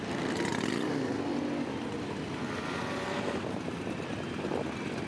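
Many motorcycle engines running at once in a large gathering of bikes, blending into a steady mixed drone.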